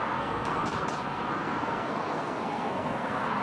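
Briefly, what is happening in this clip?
Road traffic going by close at hand: a lorry and several cars passing one after another over a continuous traffic noise.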